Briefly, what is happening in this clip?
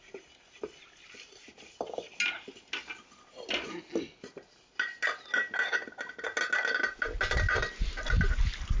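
Dishes and utensils clinking and scraping during a meal, in scattered light knocks.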